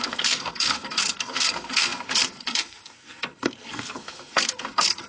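Ratchet wrench clicking quickly and evenly, about four to five clicks a second, as a bolt on the brake caliper mount is turned. It pauses briefly about three seconds in, then starts again.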